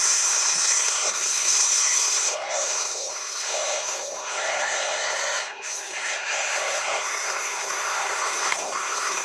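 Electric motors and gearing of a radio-controlled excavator whining as it digs and swings its arm. The whine breaks off briefly about two and a half seconds in and again about five and a half seconds in.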